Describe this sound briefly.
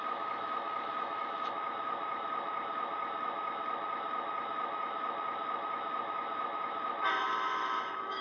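Model F40PH diesel locomotive's onboard sound system idling steadily with a diesel engine hum while the model stands still.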